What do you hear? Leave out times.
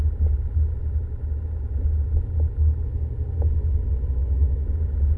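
Car driving at road speed: a steady low rumble of road and engine noise picked up by a car-mounted camera, with a faint high steady whine above it.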